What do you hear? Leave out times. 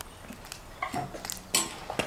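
Metal skimmer clinking and scraping against a large black cauldron as cooked crawfish are scooped out onto a plate.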